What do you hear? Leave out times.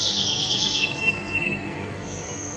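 A bird chirping: a few short high calls.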